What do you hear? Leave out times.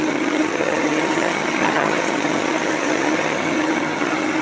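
Hyundai 160 excavator's diesel engine running steadily as it works a Ponsse harvester head.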